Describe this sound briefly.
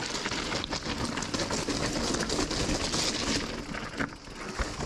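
Mountain bike riding down a rocky, dusty trail: tyres running over loose stones, with the bike rattling and many small knocks throughout.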